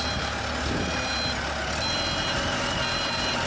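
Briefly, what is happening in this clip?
Engine of a self-loading concrete mixer truck running as the machine manoeuvres.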